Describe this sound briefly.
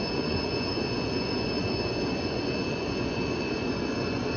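Steady rushing and bubbling of aquarium aeration and filtration: air bubbling through sponge filters in the tanks.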